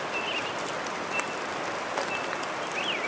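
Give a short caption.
Steady rain-like hiss throughout, with a bird repeating short high call notes and breaking a few times into quicker, bending twitters.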